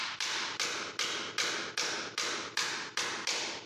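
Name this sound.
nailing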